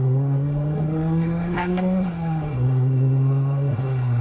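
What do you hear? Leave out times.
Toyota MR2's turbocharged 3S-GTE four-cylinder engine under acceleration, heard from inside the cabin.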